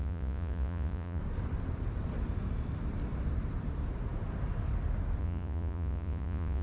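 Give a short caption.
Steady wind buffeting the microphone over a low rumble.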